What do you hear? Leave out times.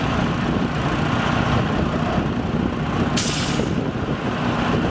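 An engine running steadily as the self-erecting jig's tower tilts down.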